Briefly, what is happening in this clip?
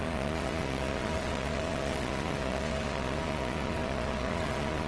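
A pressure washer at work: the steady drone of its engine-driven pump under the hiss of a water jet spraying against a truck and the concrete floor.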